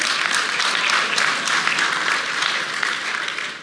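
Audience applauding, many hands clapping in a dense patter that eases slightly near the end.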